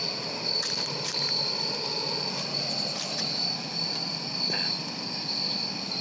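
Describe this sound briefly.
Field crickets chirping in a steady, high-pitched, continuous trill, with a few faint clicks over it.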